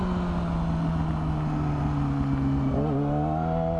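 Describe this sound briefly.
Motorcycle engine running under way.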